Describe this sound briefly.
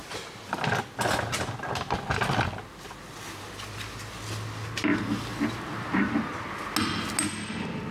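Hammer blows knocking the worn rubber-metal trailing-arm bushing out of the rear knuckle of a Toyota Camry XV40.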